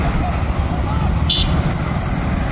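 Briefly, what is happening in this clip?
Motorcycles riding past in a rally, their engines a steady low rumble.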